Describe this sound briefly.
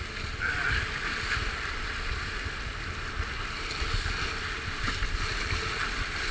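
River whitewater rushing steadily around a kayak running a rapid, with scattered splashes of waves and paddle strokes against the hull.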